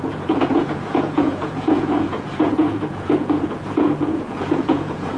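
Sodium carbonate (cooked baking soda) being stirred into water in a plastic bucket: rhythmic sloshing strokes about three every two seconds, with light knocks of the stirring stick against the bucket.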